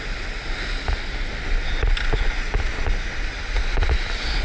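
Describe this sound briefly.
Surf washing and surging over the rocks, with wind rumbling on the microphone and scattered light clicks and knocks.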